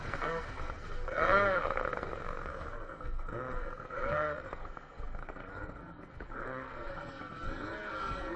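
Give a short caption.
Racing boat's engine heard from on board, running at a steady high pitch.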